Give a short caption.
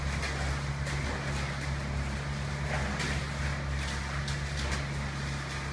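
Engine of a concrete pump running with a steady low drone while concrete is pumped through the hose, with scattered short knocks and scrapes on top.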